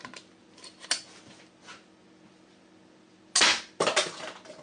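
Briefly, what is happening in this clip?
Plastic toy revolver: a few light plastic clicks as it is handled.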